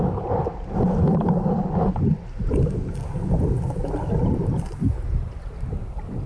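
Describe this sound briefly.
Muffled, irregular sloshing and gurgling of water heard through a camera held underwater, with a few sharp knocks.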